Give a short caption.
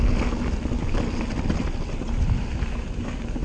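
Wind buffeting the camera microphone over the crunch and rumble of tyres on a rough gravel trail, with rattles and knocks from a Cotic Flare mountain bike descending at speed.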